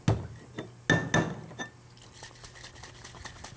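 A Boston shaker, pint glass in a metal tin, sealed with a few sharp knocks, then a dry shake without ice: a quieter, fast, even rhythm of liquid and egg white sloshing in the tin.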